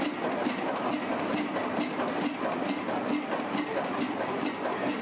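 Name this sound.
stationary engine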